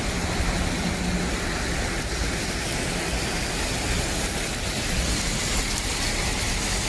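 Steady rain falling on a wet paved road, an even hiss of drops.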